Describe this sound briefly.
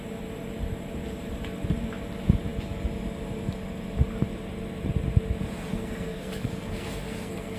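Steady hum with several constant tones from a CNC mill, its Z axis slowly lowering a drill bit toward a tool-length sensor to measure the tool.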